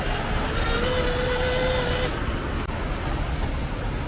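Road traffic noise with a steady rumble, heard while riding a bicycle along a road. A held, pitched tone with several overtones sounds near the start and stops after about two seconds.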